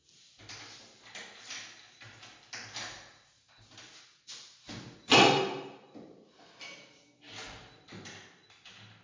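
Irregular wooden knocks and bumps from a wooden wardrobe being handled and fitted inside, with one much louder thud about five seconds in.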